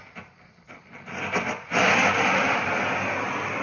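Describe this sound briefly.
A propane-fed replica Boring Company 'Not a Flamethrower' firing.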